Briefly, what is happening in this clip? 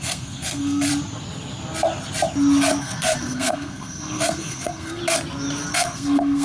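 A cleaver slicing lemongrass stalks on a thick round wooden chopping block.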